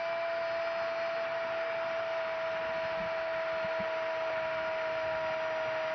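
A television commentator's long, held goal cry, one steady note that drifts slightly lower, over the noise of a cheering stadium crowd.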